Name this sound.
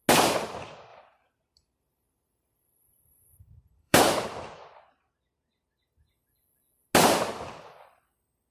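gunshot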